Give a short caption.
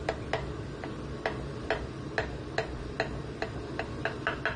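Metal spatula clicking and tapping against a glass baking dish as a piece is cut and lifted out.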